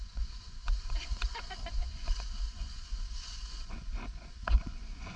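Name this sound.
clicking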